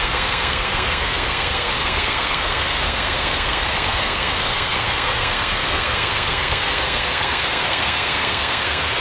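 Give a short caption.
Steady rushing of a stream's flowing water, an even hiss with a low rumble underneath.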